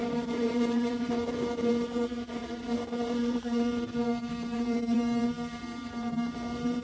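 Mini rotary tool running at a steady speed, its spinning bit polishing the face of an old silver 100-yen coin coated in polishing compound: a steady pitched motor hum with a rubbing hiss of the bit on the metal.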